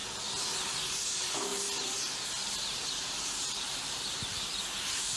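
Steady outdoor hiss with faint bird chirps. There is a brief low tone about one and a half seconds in and a couple of soft knocks near the end.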